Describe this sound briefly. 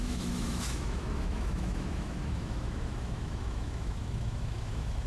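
Steady low outdoor rumble.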